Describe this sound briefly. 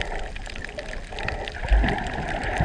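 Underwater water noise picked up by a submerged camera.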